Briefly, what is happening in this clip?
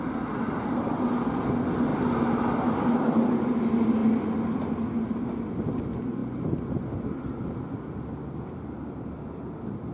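Road traffic passing close by: a steady rush of tyres and engines that swells and eases as vehicles go past.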